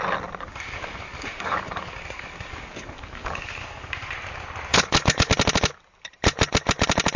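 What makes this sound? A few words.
paintball gun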